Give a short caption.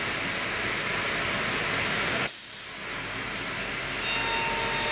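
CTD M516 mitre saw running and cutting a wooden board.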